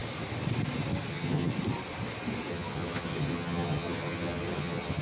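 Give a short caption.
Railway carriage rolling slowly along the track.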